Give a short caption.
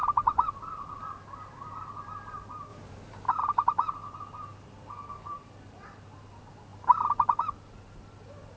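Zebra dove (perkutut) cooing.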